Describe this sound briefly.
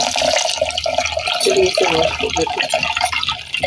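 Tap water running into a stainless steel pot of rice and split dal, splashing and sloshing as a hand swirls the grains to wash them.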